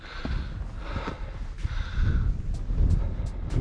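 Wind gusting over the microphone, a loud, uneven low rumble, with a hiker's heavy breathing twice as he climbs. A few light clicks come in the last second.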